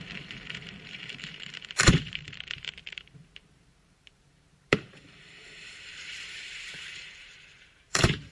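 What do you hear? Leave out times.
Aerial firework shells bursting overhead.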